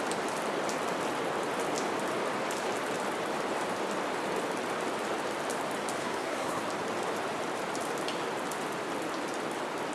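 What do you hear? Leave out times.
Steady rain falling, with faint scattered drop ticks, used as a background ambience track.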